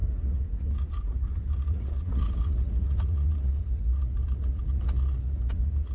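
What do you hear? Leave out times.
Car driving on an unpaved dirt road, heard from inside the cabin: a steady low rumble of tyres and engine with scattered light clicks and knocks from the rough surface.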